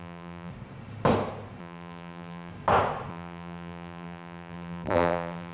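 Three sharp knocks on a hard surface, spaced about one and a half to two seconds apart, each ringing out briefly.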